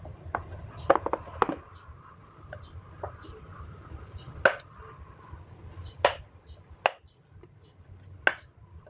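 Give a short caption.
Knife cutting blocks of tofu into cubes.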